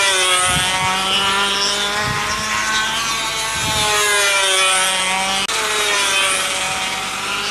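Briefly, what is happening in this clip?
A small engine droning.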